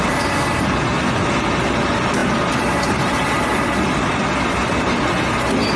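CNC servo pipe-bending machine running, a steady mechanical hum from its hydraulic pump and drives. A sharp click about two and a half seconds in and a couple of knocks near the end come from the bend head and clamp moving.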